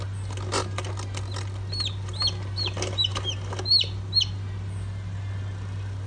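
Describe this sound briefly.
Newly hatched chick peeping.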